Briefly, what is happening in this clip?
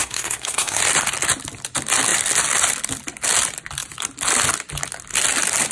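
Clear plastic bag crinkling in the hands as wooden stamps and washi tape rolls are pushed back into it. The crinkling comes in irregular spurts.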